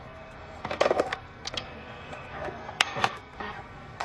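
Nespresso capsule coffee machine being loaded and started: a few clicks and knocks of the lid and capsule, a sharp click about three seconds in, then near the end the machine starts brewing with a steady whirring hum.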